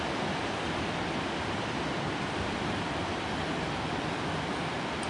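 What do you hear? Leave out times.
Steady, even rushing noise of wind and ocean surf on the open coast.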